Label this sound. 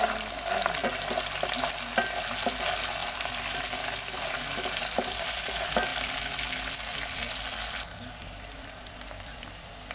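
frying onions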